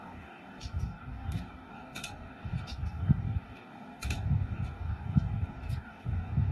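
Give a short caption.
Close-up chewing of a mouthful of rice and curry, with sharp wet mouth clicks and smacks over soft, irregular low thuds of the jaw working.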